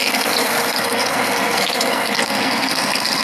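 Breaded chicken cutlet sizzling in hot olive oil and butter in a skillet, a steady hiss dotted with fast crackles of spitting fat. A sharp tick right at the start as the cutlet is turned over with metal tongs.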